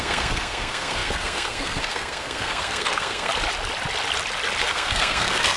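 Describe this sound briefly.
Sailboat under way: a steady rush of water along the hull and waves, with wind rumbling on the microphone.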